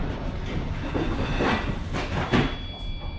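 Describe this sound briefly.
A tanker ship rolling in a heavy sea: a low steady rumble with a few sharp knocks and rattles from the ship's structure and fittings.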